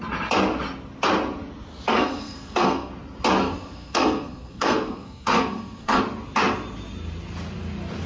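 Hammer blows on steel, struck at an even pace of about one and a half a second, each with a brief ringing tail. They stop about six and a half seconds in.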